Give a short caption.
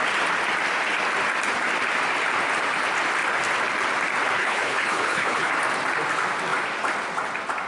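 Audience applauding.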